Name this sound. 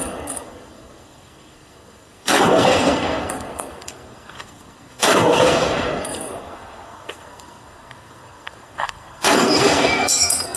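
rifle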